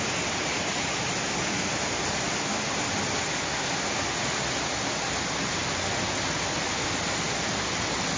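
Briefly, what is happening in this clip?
Heavy downpour of rain falling steadily, a loud, even hiss.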